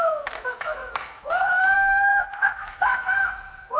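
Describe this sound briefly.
The outro of a rap track: a single pitched tone that swoops up, holds and slides back down in several phrases, with scattered clicks between them.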